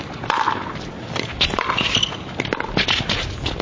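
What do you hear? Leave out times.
Pickleball rally.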